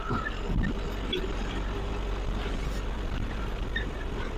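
Bus running on a road, a steady low rumble of engine and road noise with a couple of dull knocks in the first second.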